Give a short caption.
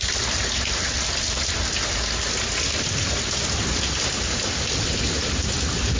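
Heavy rain pouring steadily.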